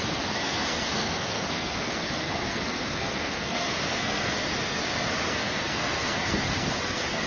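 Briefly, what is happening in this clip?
Waterfall pouring into its plunge pool.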